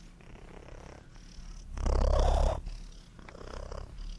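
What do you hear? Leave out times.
Domestic cat purring loudly and continuously.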